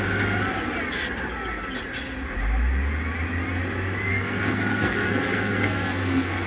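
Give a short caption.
Heavy diesel dump truck engines running steadily.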